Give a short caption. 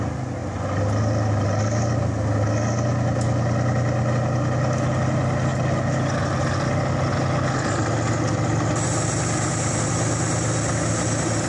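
Large articulated four-wheel-drive tractor's diesel engine running steadily under load, stuck in deep mud.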